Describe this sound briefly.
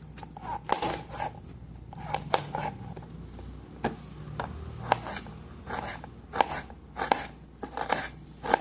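Kitchen knife slicing vegetables on a plastic cutting board: short sharp taps of the blade cutting through onto the board. Early on the cuts come in uneven clusters.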